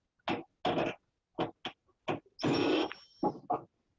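Cordless drill-driver run in short pulses of the trigger on the screws of the range's lower front panel: about seven brief bursts, with one longer run with a steady whine about three seconds in.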